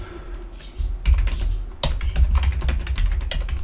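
Typing on a computer keyboard: after a brief pause, a rapid run of key clicks starts about a second in.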